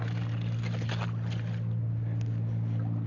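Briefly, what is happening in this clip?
Loose oyster shells crunching and clacking underfoot and under gloved hands on a mudflat, a handful of sharp clacks.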